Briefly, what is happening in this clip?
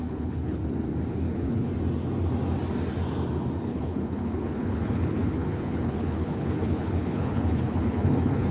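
Steady low engine and tyre noise of a moving car, heard inside its cabin.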